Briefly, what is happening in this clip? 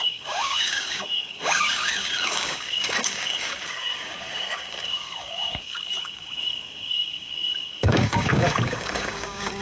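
A steady high-pitched insect drone with scattered short chirping calls.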